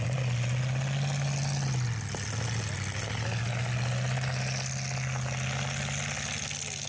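Demolition derby cars' engines running loud. One engine's low drone shifts in pitch a few times as the throttle changes, over a steady wash of noise from the other cars.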